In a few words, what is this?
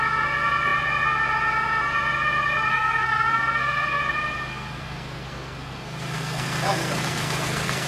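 siren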